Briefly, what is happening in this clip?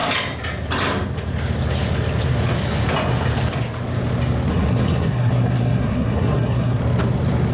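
A fishing trawler's engine and deck machinery running with a steady low drone, with scattered clanks and knocks from gear on the working deck.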